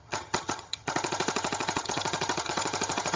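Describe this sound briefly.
Compressed-air Planet Eclipse Ego 10 paintball marker firing. A few single shots come first.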